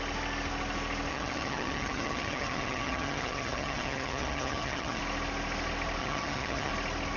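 John Deere backhoe loader's diesel engine running steadily, with a steady high tone over it, while the hydraulic stabilizer legs are raised.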